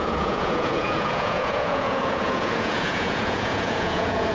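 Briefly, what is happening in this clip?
Electric-hauled trains passing close by on the main line: first a red DB electric locomotive pulling a car-carrier freight train.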